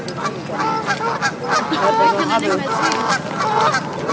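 A flock of waterfowl calling: many short, overlapping honking calls that keep going without a break.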